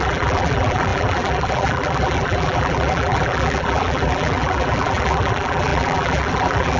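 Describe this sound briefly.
Diesel engine of a 2005 Freightliner Columbia 120 semi truck idling steadily through a 6-inch Dynaflex Bull Hauler exhaust stack, a deep, even rumble.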